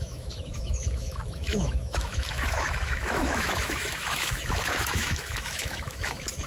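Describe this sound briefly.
Water sloshing and splashing around a small paddle boat.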